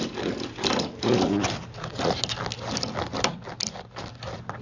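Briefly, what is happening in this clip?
Spring door stopper being batted and bitten by a puppy, twanging and rattling in quick, irregular strokes.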